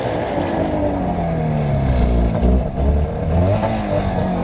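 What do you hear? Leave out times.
Arctic Cat Jag 440 Deluxe snowmobile's two-stroke engine running under way, its pitch rising and falling repeatedly with the throttle, with a few sharp climbs in revs.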